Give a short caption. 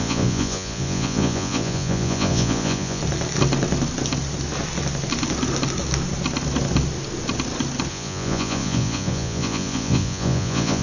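Burning fabric slip-on ballerina shoe crackling, a steady run of small irregular clicks and pops as the flames eat into it.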